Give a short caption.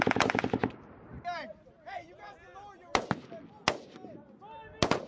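Small-arms fire: many rifle shots at uneven intervals, singly and in quick strings.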